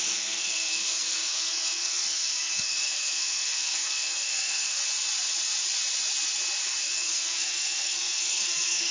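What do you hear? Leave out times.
Power drill running steadily, spinning a fiberglass rod and rotary brush that scrubs the inside of a foil flex dryer vent duct. The motor whines at a constant pitch.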